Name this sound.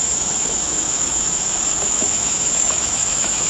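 insects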